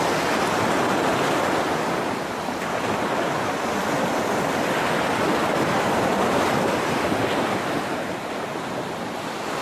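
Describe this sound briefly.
Ocean surf: waves breaking and washing back.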